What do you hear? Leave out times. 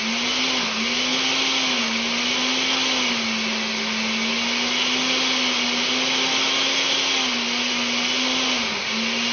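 Countertop blender running, puréeing chopped onion, bell peppers, cilantro and garlic with a little water for a sofrito.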